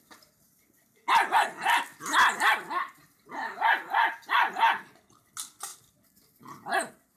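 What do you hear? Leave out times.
Dogs barking during rough play.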